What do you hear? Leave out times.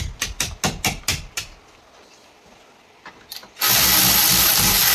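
Rapid clicking in two short runs.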